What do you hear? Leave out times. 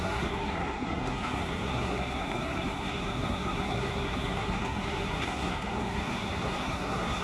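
Heavy truck's diesel engine idling steadily.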